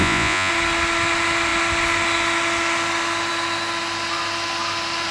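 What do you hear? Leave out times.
Steady whir and hum of a running computer test bench's cooling fans, with several constant tones over a hiss.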